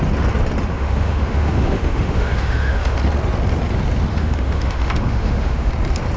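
Steady wind rumble on a helmet-mounted camera's microphone from riding a bicycle, with car traffic passing close by.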